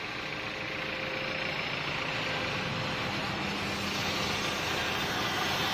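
CNC router spindle running and cutting into a foam block turning on a rotary axis: a steady, loud mechanical noise with a faint low hum, unbroken throughout.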